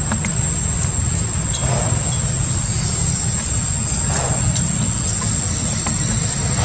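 Outdoor forest ambience: a steady high-pitched insect drone over a constant low rumble, with a few faint soft ticks.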